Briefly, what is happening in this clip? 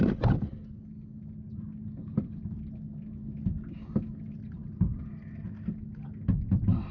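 Boat engine idling with a steady low hum, under scattered clicks and knocks of handling.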